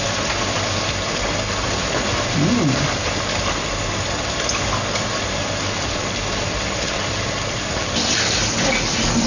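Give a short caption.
Water spraying from a handheld shower head into a bathtub as a child's hair is rinsed.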